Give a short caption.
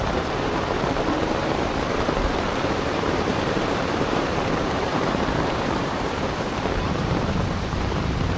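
Heavy rain pouring steadily onto pavement and streets.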